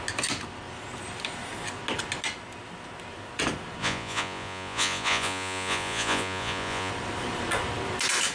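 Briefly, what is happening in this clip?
Irregular small clicks and taps of a Torx screwdriver and tiny screws as the hard-drive bracket screws are taken out of a MacBook Pro and set down.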